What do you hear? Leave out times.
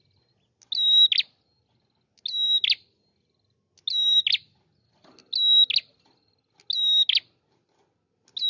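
Ashy tailorbird (prenjak kepala merah) singing.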